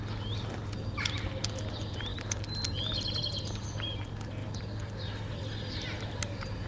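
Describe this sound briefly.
Kittens eating wet cat-food pâté from a bowl: small wet chewing, lapping and smacking clicks. Short chirps, which may be small birds, come repeatedly throughout, and a steady low hum runs underneath.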